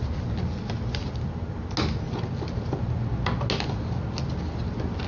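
Irregular light clicks and taps of hands working a doll's packaging loose inside its cardboard box, with the sharpest click about one and a half seconds in.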